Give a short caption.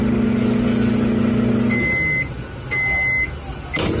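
ZLINE drawer microwave running with a steady magnetron hum, the sign of a bad magnetron that is not heating.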